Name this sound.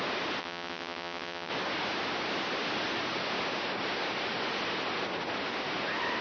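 rapids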